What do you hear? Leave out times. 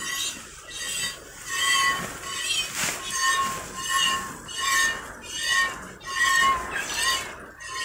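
Milk squirting by hand from a water buffalo's teats into a small steel cup, each jet hissing and making the metal ring.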